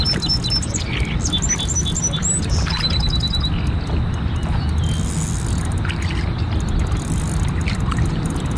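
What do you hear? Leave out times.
Steady low rumble of wind on the microphone and water against a kayak.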